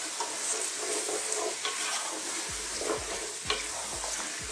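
Diced potatoes, carrots and celery sizzling in hot oil in a pot while a wooden spoon stirs them, with a few scrapes and knocks of the spoon against the pot.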